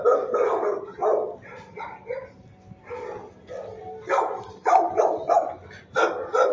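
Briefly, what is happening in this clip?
Dogs in shelter kennels barking over and over.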